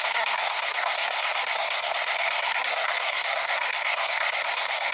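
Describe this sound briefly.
P-SB7 spirit box sweeping through radio stations: a steady hiss of radio static from its small speaker.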